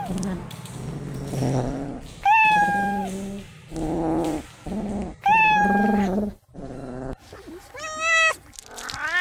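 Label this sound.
cat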